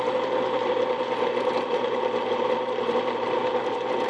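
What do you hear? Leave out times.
Small 8-inch tabletop drill press running steadily, a hum with a constant whine of several pitches on top. The whine is the press's worn bearings, which the owner calls crying for new ones.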